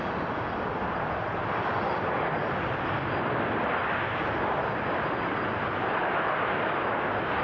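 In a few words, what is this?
jet airliner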